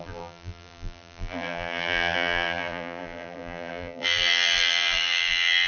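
Scuba diver breathing through a full-face-mask regulator underwater: a rushing exhale of bubbles, then a loud hissing inhale through the demand valve starting about three and a half seconds in.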